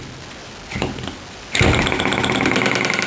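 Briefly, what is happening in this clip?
Small model Stirling hot-air engine with two finned cylinders: a few light knocks.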